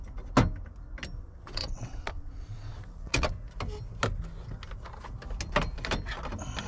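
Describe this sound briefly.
Shift tube and steering-column parts of a Ford F-250 clicking and knocking as they are worked into place by hand: a string of irregular sharp knocks.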